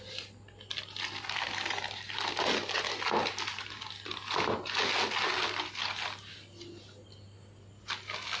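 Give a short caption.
Plastic courier mailer bag crinkling as it is handled and torn open, in irregular rustling bursts with short pauses and a few sharp clicks.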